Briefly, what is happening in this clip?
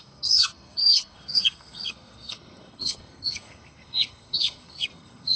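A baby chick peeping.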